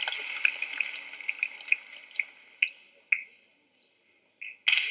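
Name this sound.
clapping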